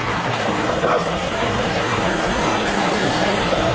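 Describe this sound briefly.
Traffic noise from vehicles driving past: a steady, even rush of engine and tyre sound.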